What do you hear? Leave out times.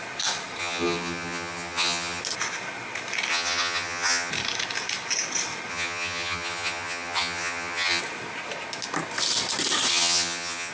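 Small scissors snipping through painted paper while cutting out circles: a series of quiet, separate snips, with light rustling of the paper being turned in the hand.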